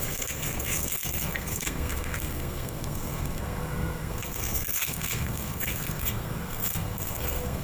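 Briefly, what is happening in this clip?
Red onion being peeled with a small knife: dry papery skin scraped and torn away in short, irregular scratches.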